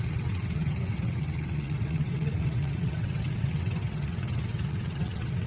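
Engine of a motorised wooden river boat running steadily with a fast, even low throb.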